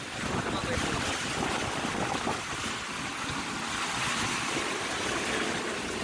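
Storm wind gusting hard against the microphone, with rain driving down in a dense hiss.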